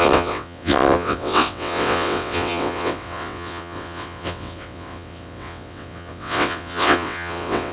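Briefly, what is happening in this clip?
A cardboard parcel being opened with a pocket knife.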